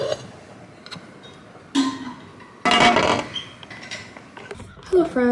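A few scrapes and knocks from a spatula and stainless steel pot of strawberry jam being stirred on the stove. The loudest comes about two and a half seconds in, and a woman starts speaking near the end.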